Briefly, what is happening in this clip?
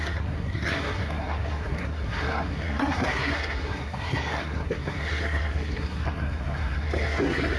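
Steady wind rumble on the microphone, with small waves lapping at the sandy shore of a calm sea.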